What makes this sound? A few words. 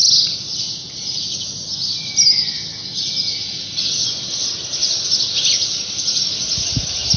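bird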